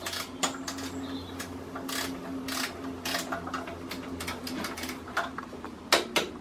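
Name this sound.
ratchet wrench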